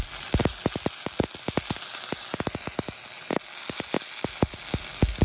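Shielded metal arc (stick) welding with a cellulosic pipeline rod on steel pipe: the arc keeps up a hiss with dense, irregular crackling and popping. The popping thins out and quiets between about one and four seconds in, then picks up again.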